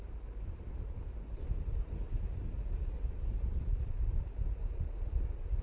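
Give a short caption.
Wind buffeting the camera's microphone in gusts, a low rumble that rises and falls over a faint steady hiss.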